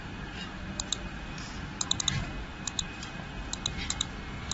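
Laptop keyboard keys being pressed: a dozen or so faint, sharp clicks, mostly in quick pairs, starting about a second in, as numbers are typed into the lathe's control software.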